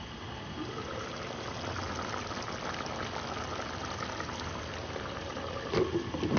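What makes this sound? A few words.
cooking pot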